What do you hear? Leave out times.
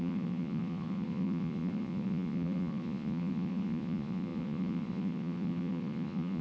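Steady cabin drone inside a Boeing 777-300ER standing on the apron with its GE90-115B engines idling and the cabin air running: a low hum with a thin high whine held above it.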